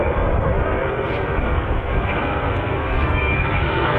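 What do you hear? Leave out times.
Boeing 737-800's twin CFM56-7 turbofan engines at take-off thrust.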